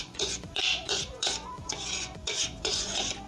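A metal spoon scraping thick cake batter off the inside of a steel mixing bowl: repeated short scrapes and clinks, about three a second.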